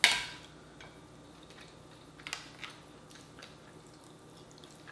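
Dungeness crab shell being broken apart by hand: one sharp crack about a quarter second in, then a few faint ticks and clicks of shell, otherwise near silence.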